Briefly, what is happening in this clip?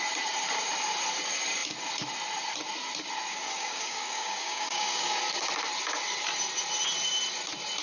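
Workshop handling of pine chair slats: scattered knocks and clicks of wood being set in place.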